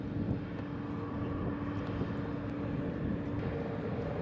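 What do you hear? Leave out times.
Aircraft engines running on an airfield, with wind noise.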